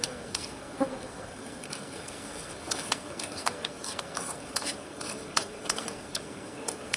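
Spoons clinking and scraping against bowls and metal cooking pots as several people eat, in quick irregular clicks, over a faint steady hum.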